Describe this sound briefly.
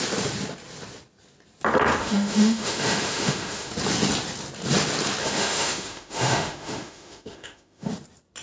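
Newspaper packing rustling as it is pulled off clay pottery.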